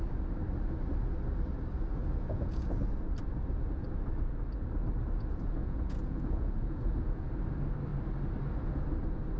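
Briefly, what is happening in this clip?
Steady road noise heard inside a car cruising at freeway speed: a constant low rumble of tyres and engine, with a few faint ticks here and there.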